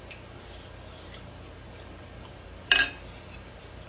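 A metal spoon clinks once, sharply, against a ceramic serving dish about three seconds in, with a brief ring; a few faint taps of dishware come before it.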